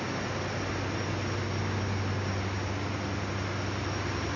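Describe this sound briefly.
A cargo ship's diesel engines and engine-room machinery running.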